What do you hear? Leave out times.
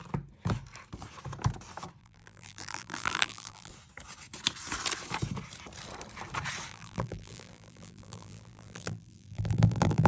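Pages of a hardback book being turned and riffled by hand: a long run of short paper swishes and flicks.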